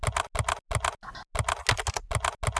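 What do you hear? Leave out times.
Typing on a computer keyboard.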